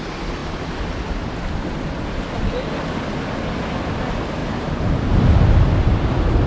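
Sea surf washing against a rocky reef shoreline, with wind buffeting the microphone, heavier from about five seconds in.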